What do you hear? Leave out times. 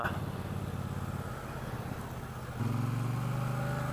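Triumph Bobber Black's 1200cc liquid-cooled parallel-twin engine running at low revs with a steady low throb.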